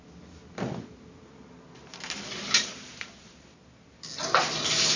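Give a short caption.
Bathtub spout turned on.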